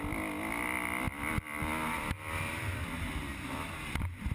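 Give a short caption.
Dirt bike engine revving up and down as it accelerates and shifts along a motocross track, with wind buffeting the microphone and knocks from the rough ground.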